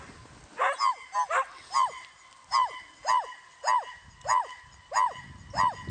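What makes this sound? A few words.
dog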